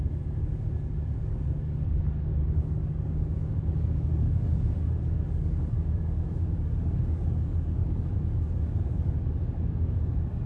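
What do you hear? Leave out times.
Steady low rumble of a car driving at highway speed, heard from inside the cabin: road and engine noise with no marked changes.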